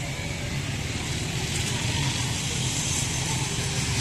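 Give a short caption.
Water from a plastic watering can's rose spattering onto seedlings in nursery bags, over a steady low rumble.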